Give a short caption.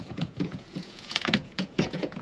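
Old caravan window trim strip being pulled by hand out of its channel in the window frame: a run of irregular clicks and creaks.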